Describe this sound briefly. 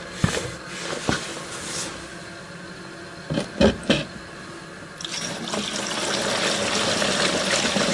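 Petrol poured from a plastic canister through a plastic funnel into a plastic jug to mix two-stroke fuel.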